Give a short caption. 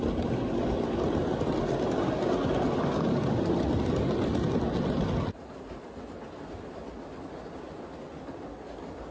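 Live-steam G-scale model locomotive running on its track, a steady rush of steam and wheel noise.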